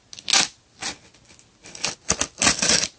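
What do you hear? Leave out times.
Utility knife cutting the packing tape on a cardboard shipping box: a series of short scratchy rasps.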